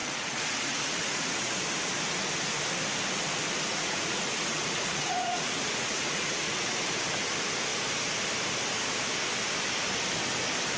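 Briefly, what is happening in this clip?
Floodwater rushing in a torrent, a loud steady noise without a break.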